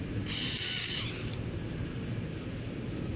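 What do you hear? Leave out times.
Vines and leaves being pulled and cut away from a tree trunk.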